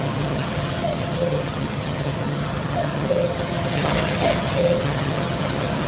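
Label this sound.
bird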